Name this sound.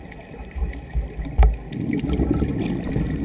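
scuba regulator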